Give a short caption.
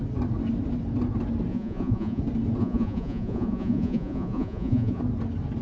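Motor of a rotating-drum roller ice cream machine running steadily with a continuous low hum and rumble while the chilled drum spins.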